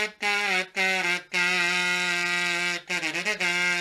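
Kazumpet, a brass kazoo shaped like a small trumpet, buzzed to a hummed tune: a few short notes, then a long held note, a brief wavering bend, and another held note.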